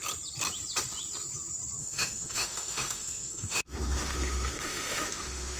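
Steady high-pitched buzz of insects, with scattered clicks and rustles. About four seconds in the sound cuts out abruptly and returns with a low rumble underneath and the buzz fainter.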